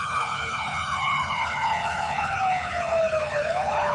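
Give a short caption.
Several fire-truck sirens sounding at once.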